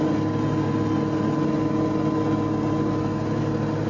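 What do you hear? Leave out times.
Volvo Laplander (L3314) cross-country vehicle driving at steady road speed, heard inside the cab: a steady engine and drivetrain drone with a whine on top.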